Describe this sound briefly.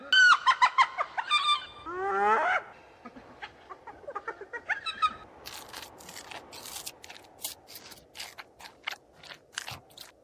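Spotted hyena calling in short pitched notes.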